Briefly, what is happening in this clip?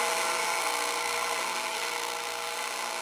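AC TIG welding arc on aluminum buzzing steadily.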